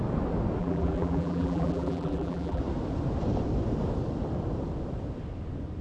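Ocean surf washing onto a sandy beach, swelling and then easing off, with wind rumbling on the microphone.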